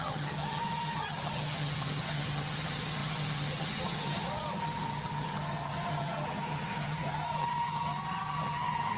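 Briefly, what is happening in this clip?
Helicopter turbine engines running steadily, a high whine over a low hum, with people shouting and calling out over it.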